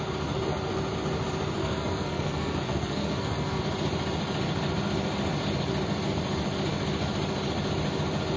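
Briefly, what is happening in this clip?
PAZ 320405-04 bus engine idling steadily, heard from inside the passenger cabin while the bus stands almost still.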